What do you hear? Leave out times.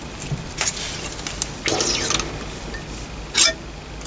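Scattered light metallic clinks and scrapes of hand tools on a lathe's quick-change tool post: a spanner and socket wrench work the tool-height adjusting nut and a steel rule is handled, as the turning tool is lowered to centre height.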